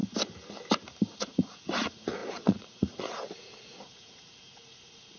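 Plastic spoon digging and scraping through loose, crumbly beetle-rearing soil in a plastic rearing case: a quick run of scrapes and light knocks for about three seconds, then it stops.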